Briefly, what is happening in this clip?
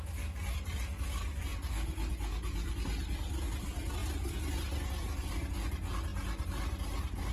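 Supercharged 6.2-litre V8 of a 2015 Chevrolet Camaro SS idling through its exhaust with a steady, deep rumble.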